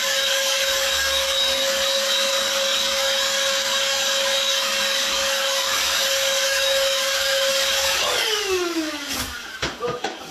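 Handheld cordless vacuum cleaner running steadily with a high whine, sucking up scraped-out grout from the tile joints. About eight seconds in it is switched off and winds down with a falling pitch, followed by a few light knocks.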